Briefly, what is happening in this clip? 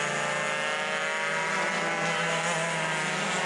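Several racing go-kart engines running hard through a corner, their overlapping pitches falling and rising as the karts brake and accelerate.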